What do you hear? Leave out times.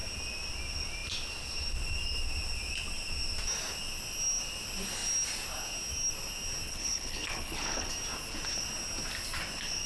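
Insects chirring steadily at a high pitch.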